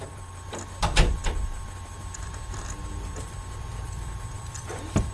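Handling noise: a heavy thump with a low boom about a second in, followed by a few lighter knocks, and another sharp knock near the end, over a steady low hum.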